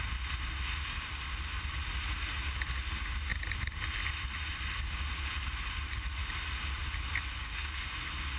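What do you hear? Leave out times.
Ford Explorer prerunner driving fast on a dirt road, heard from inside the cab: a steady heavy rumble of engine and drivetrain under an even hiss of tyres on dirt and wind.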